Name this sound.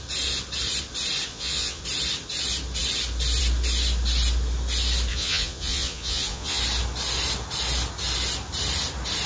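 spray can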